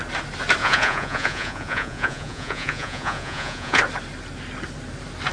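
Irregular rustling and clicking of paper being handled, as pages of a report are turned, over a steady low tape hum and hiss. The sharpest clicks come right at the start and about four seconds in.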